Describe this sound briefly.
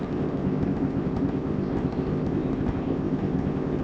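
Loud, steady cabin noise of an aircraft in flight: an even rushing drone.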